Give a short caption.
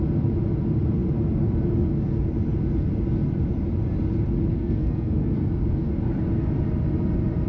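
Boeing 737-800 heard inside the passenger cabin on the ground: a steady, loud low rumble of the jet engines at idle and the cabin air.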